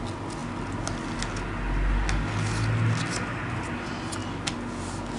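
Sheet of craft paper being folded and creased by hand into a paper airplane's wings: scattered small crackles and rustles over a steady low background hum.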